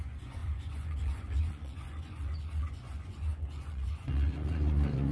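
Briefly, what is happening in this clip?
Metal spoon beating thick besan batter in a stainless steel bowl, a steady run of wet stirring strokes with an uneven, pulsing low rumble.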